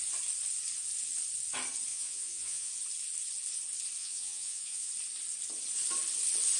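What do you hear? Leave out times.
Chopped onions sizzling steadily in hot oil in a metal kadai.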